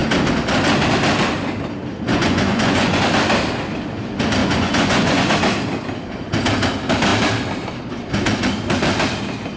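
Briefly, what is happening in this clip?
Double-stack intermodal freight train's well cars rolling past close by: a continuous rumble of steel wheels on rail.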